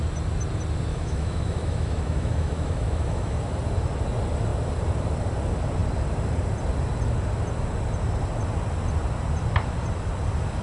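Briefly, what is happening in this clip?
Boeing 737-800 airliner on final approach.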